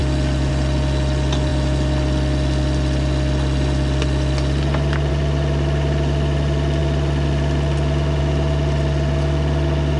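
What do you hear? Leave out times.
Mini excavator's diesel engine running steadily, its note shifting slightly a few times.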